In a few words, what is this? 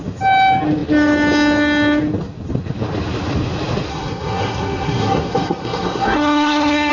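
train horn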